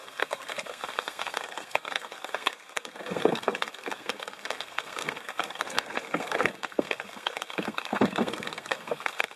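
Rain pattering and dripping, a dense scatter of small ticks over a steady hiss. A few louder rustling knocks come about three and a half, six and a half and eight seconds in.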